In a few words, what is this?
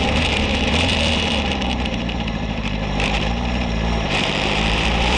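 motorcycle engine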